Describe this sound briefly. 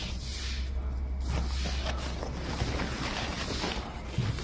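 Rustling and crinkling of a Nash Titan Hide Camo Pro bivvy's fabric and its carry bag as the folded bivvy and its frame poles are handled and lifted out.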